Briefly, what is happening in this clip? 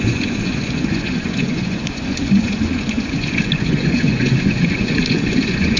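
Underwater sound of a scuba diver breathing.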